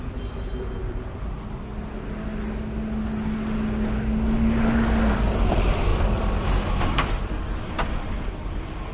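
Double-decker bus passing close on a city street: a steady engine hum, with engine and tyre noise swelling to a peak about six seconds in. Two short sharp sounds come near the end.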